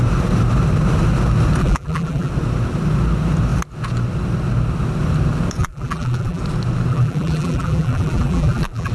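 Loud, steady low hum with a rushing noise over it, like a fan or motor, cutting out abruptly and briefly four times.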